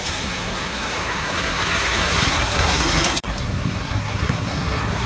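Road traffic: a passing vehicle's tyre and engine noise swells about one and a half seconds in, then, after a brief dropout, a van's engine runs with a low rumble close by.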